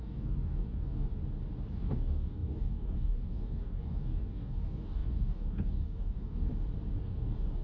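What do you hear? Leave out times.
Steady low rumble of road and tyre noise from a Chevrolet Bolt electric car driving on wet road in light rain, with a faint hiss over it and no engine note.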